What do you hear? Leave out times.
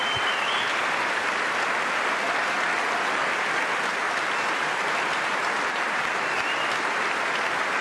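A large audience giving sustained, steady applause in a big hall, a standing ovation, with a few faint voices rising out of the crowd now and then.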